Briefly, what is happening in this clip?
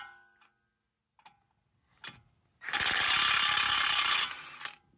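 Impact wrench with a 36 mm socket hammering on a front-hub axle nut to break it loose.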